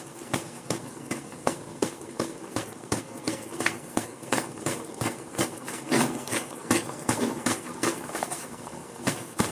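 Thick chickpea-curry gravy simmering in a kadhai, its bubbles popping faintly in an irregular patter of soft clicks, several a second.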